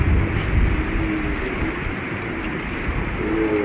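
Steady low outdoor background rumble, with faint low pitched tones in the first second or so and again near the end.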